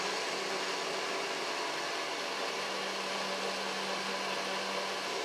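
Countertop blender running steadily, puréeing chickpeas into a sauce: a loud, even whir with a constant hum beneath it.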